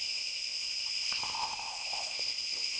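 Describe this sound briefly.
Crickets and other night insects trilling steadily in a high-pitched chorus.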